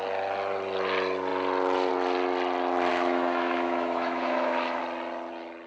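Propeller aircraft engine running with a steady droning tone. It swells to its loudest about three seconds in, then fades away to silence near the end.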